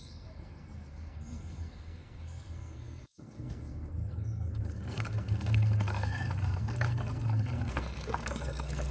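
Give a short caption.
Sour orange juice poured from a glass pitcher through a mesh strainer and funnel into a bottle.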